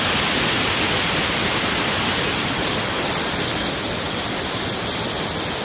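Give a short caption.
A waterfall's falling water making a loud, steady rushing noise that stays even throughout.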